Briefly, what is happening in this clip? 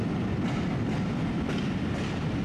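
A passenger train's coaches rolling over the rails, heard loud and close. Wheels clatter over joints and pointwork.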